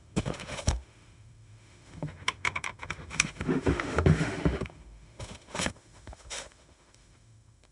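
Handling noises as a chipped lens adapter is taken from its packaging and fitted to a Canon camera to test the chip: rustling of plastic packaging, then three separate sharp clicks.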